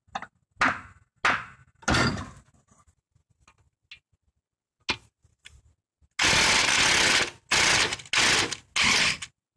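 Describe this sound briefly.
A hammer striking metal at the engine mount, five quick hits that each ring briefly.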